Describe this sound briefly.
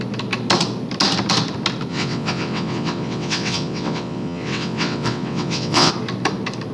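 Typing on a computer keyboard: irregular bursts of keystrokes separated by short pauses, with a few sharper single key strikes.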